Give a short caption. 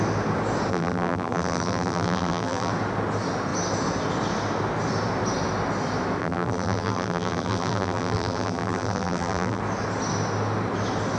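Marker pen squeaking and scratching on a whiteboard in short, irregular strokes, over a steady low hum and hiss of room noise.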